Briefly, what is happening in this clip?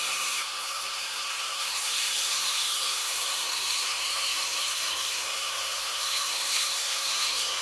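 Angle grinder with a sanding disc running steadily against a steel weed-slasher blade, stripping its paint down to bare metal. The motor's whine dips briefly in pitch several times.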